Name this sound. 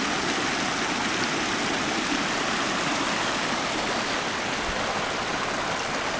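stream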